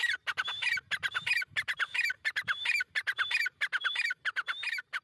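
Gray francolin calling: a loud, rhythmic series of about ten shrill repeated phrases, each a high note followed by quickly falling notes, starting a moment in.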